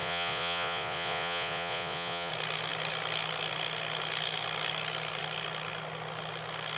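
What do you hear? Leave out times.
Tracked rice combine harvester running steadily while cutting, a constant engine hum under the noise of its working machinery.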